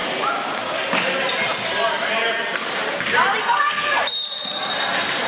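Basketball game sounds in a large, echoing gym: a basketball bouncing on the court and sneakers squeaking, with players and spectators shouting.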